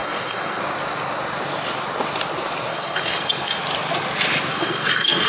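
Steady high-pitched drone of insects, with a few faint clicks, then two short, loud rustles near the end.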